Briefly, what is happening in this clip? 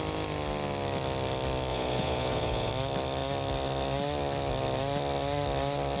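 Stihl two-stroke chainsaw running at full throttle under load, cutting through a log on a freshly sharpened chain.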